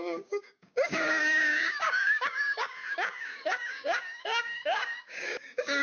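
Loud, hearty laughter: a wavering drawn-out voice at the start, then a quick run of short falling 'ha' bursts, about two a second, ending in a held note.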